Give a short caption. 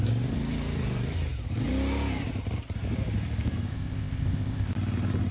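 CFMOTO 450MT's parallel-twin engine running at low speed.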